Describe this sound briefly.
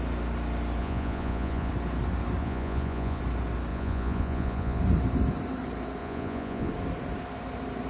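Wood-Mizer LT40 portable sawmill's engine running steadily at idle, with the blade not cutting.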